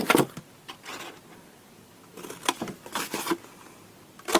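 Scissors cutting through cardstock in a series of short snips, with the sheet rustling as it is handled between cuts.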